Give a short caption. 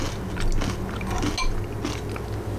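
A person biting and chewing crunchy food close to the microphone, with many short sharp crunches throughout.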